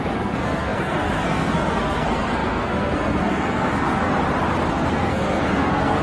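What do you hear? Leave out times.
Steady urban road-traffic noise: a continuous hum and rush of passing vehicles on the surrounding streets.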